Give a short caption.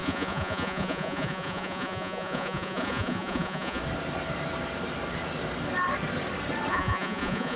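Vehicle engines idling steadily, a continuous hum.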